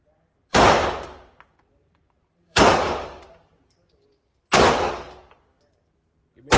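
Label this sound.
pistol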